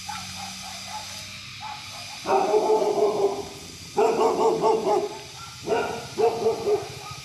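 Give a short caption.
Dog whimpering and whining over the steady hiss of rain.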